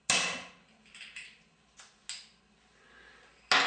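Crown cap levered off a bottle of homebrewed wheat beer with a bottle opener: a sharp pop about a third of a second in, then a few light clicks, and a louder clatter near the end.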